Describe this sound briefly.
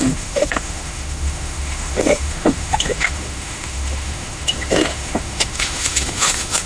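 Sporadic light clicks and knocks of kitchen utensils being handled around an electric rice cooker while sugar is added to the rice.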